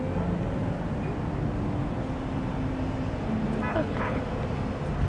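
Steady road traffic noise from passing cars, with a short voice about three and a half seconds in.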